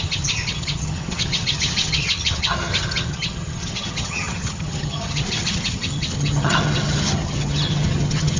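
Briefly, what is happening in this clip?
Outdoor garden ambience: small birds chirping now and then.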